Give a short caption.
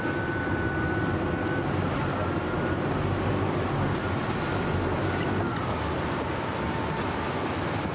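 Boat engine running steadily under heavy wind and rough sea, with a faint whine that rises and falls in pitch.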